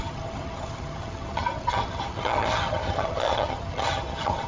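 Sheet-metal cover of a QJE PS3010 bench power supply clinking and scraping as it is handled and slid back onto the chassis: a handful of light metallic knocks, the loudest about two and a half and three and a half seconds in.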